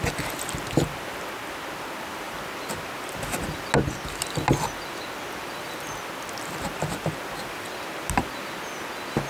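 A wooden spoon knocking and scraping against a metal pan as chicken sauté is scooped into pide bread: a few scattered sharp knocks, the loudest about three and a half seconds in with another just after.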